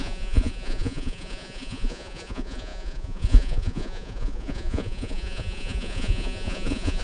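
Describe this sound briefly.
2018 Norco Range full-suspension mountain bike descending a dirt singletrack.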